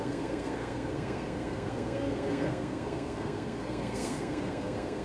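Steady restaurant background noise: a low hum with a faint murmur behind it, and a brief soft rustle about four seconds in.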